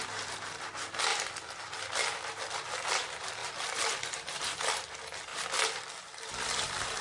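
Cockles in their shells clattering and scraping against a nonstick frying pan as they are stir-fried and tossed, a sharp rattle about once a second over a steady sizzle.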